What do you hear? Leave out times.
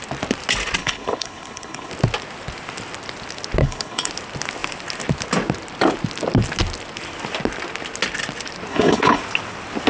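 Short split firewood blocks knocking and clattering against each other as they are handled and set down, a string of separate sharp wooden knocks, with a busier stretch of rustling and scraping before them.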